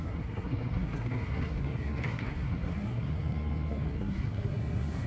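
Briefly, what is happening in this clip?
Steady low rumble of distant city traffic, even in loudness throughout.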